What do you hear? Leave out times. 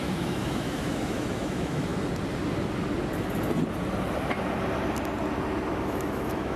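Hitachi Azuma (Class 800-series) trains moving at the platform: a steady rumble of traction and running gear.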